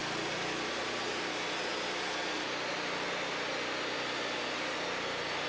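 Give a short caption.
Wood-Mizer LT40 portable band sawmill running steadily, its engine and blade sawing a pine cant into boards.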